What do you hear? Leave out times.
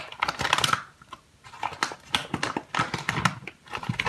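A kraft-paper packaging bag being handled and opened, crinkling and rustling in irregular bursts with small handling clicks.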